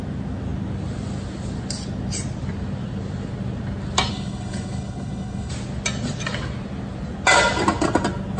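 A knife and fork tapping lightly against a nonstick pan a few times, then a glass pot lid set down on the square pan with a quick run of clinks and knocks near the end, the loudest sound. A steady low hum runs underneath.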